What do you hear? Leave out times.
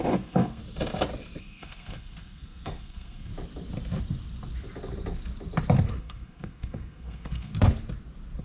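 Workbench handling noises as a metal camshaft thrust plate is wiped with a rag and its old O-ring is worked at with a pick.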